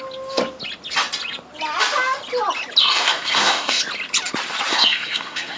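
A flock of budgerigars chattering, a busy run of short chirps, warbles and sharp calls, thickest in the middle.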